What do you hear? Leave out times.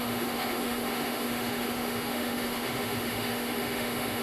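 Small metal lathe running under a cut, turning a 12L14 free-machining steel bar held with tailstock support: a steady motor hum under the hiss of the tool cutting.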